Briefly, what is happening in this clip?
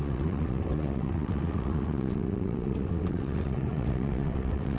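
Honda CBR250RR parallel-twin engine running at low speed in traffic, heard from the rider's own bike, its pitch rising and falling a couple of times as the throttle is opened and eased off. Other motorcycles and cars run close around it.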